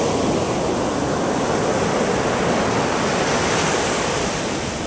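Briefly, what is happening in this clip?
Ocean surf breaking on a sandy beach.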